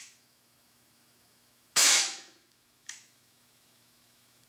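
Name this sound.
pellet pistol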